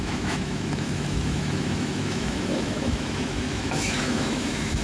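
Vegetables, beef and tofu sizzling steadily in a hot wok, with a short clatter about four seconds in.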